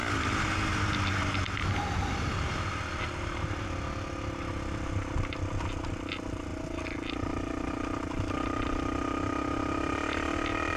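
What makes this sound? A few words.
ATV engine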